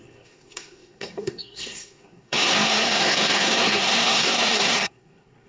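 Electric mixer grinder running with its steel jar of soaked toor dal, green chillies, garlic and salt: a loud steady grind lasting about two and a half seconds that cuts off abruptly. A few light clicks and knocks come before it starts.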